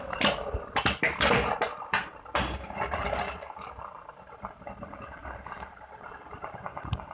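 Two Beyblade spinning tops clashing and rattling against each other and the walls of a plastic stadium, a quick run of sharp clicks for about three seconds. Then there is only a faint sound with an occasional tick as they spin on.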